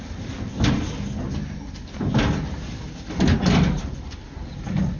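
Wooden glass-fronted cabinet being pushed into place, scraping and knocking on the floor in four short shoves, the loudest about three and a half seconds in.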